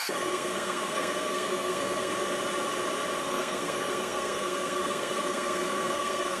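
A high machining whine cuts off just after the start. It leaves a steady mechanical hum and hiss with a few faint held tones, from a mini metal mill running with no cut.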